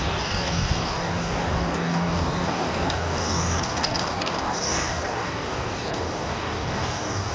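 Outdoor ambience: a steady hiss of noise with a low hum for the first few seconds and several short high-pitched calls scattered through it.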